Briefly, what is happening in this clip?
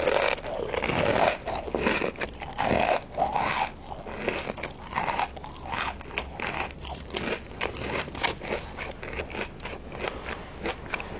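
Pringles potato crisps bitten and chewed close to the microphone.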